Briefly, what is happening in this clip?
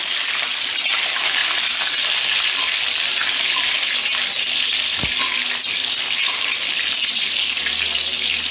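Boiled whole potatoes sizzling as they fry in hot oil in a metal kadai.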